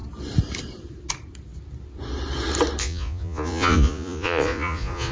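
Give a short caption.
Small clicks, taps and rustles of multimeter test leads and wiring being handled and clipped onto wire terminals, over a low steady hum.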